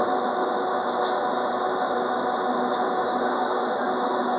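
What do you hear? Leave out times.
Citadis Dualis electric tram-train running along the line, heard from the cab: a steady running noise with a several-toned whine.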